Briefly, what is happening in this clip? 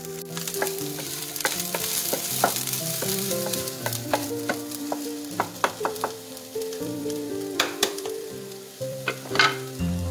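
Chopped green onions sizzling in hot oil in a nonstick frying pan, infusing the oil with onion flavour, with a spatula stirring and clicking against the pan. The scallions are pushed to one side.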